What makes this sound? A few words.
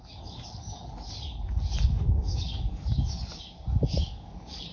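bird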